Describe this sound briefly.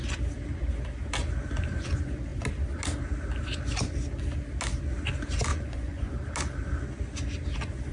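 Paper message cards being flipped over and laid down on a wooden table.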